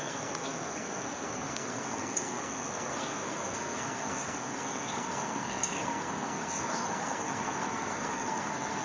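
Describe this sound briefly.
Steady, high-pitched trilling of meadow insects, one unbroken buzz.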